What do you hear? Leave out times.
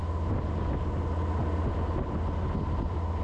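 Freight train running steadily: a deep continuous rumble with a thin steady tone through it and wind buffeting the microphone.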